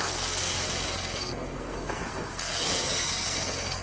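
Fishing reel drag buzzing in repeated surges of about a second and a half as a hooked fish takes line, over a steady low hum.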